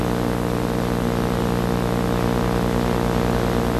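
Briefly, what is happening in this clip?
Steady droning hum with many evenly spaced overtones and a fast low pulse underneath, swelling slightly.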